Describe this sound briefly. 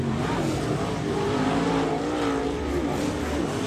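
A pack of dirt late model race cars with V8 engines racing through a turn. The engines drone continuously and loudly, their pitch rising and falling as cars lift and get back on the throttle.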